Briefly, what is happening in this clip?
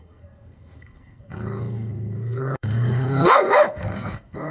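Rottweiler growling in long, steady snarls, broken by several loud, sharp barks.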